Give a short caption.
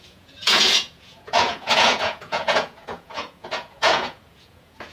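Washed dishes and pots being set into a wire dish rack: irregular clattering and clinking of plates, bowls and pans, coming in short bursts with brief gaps between.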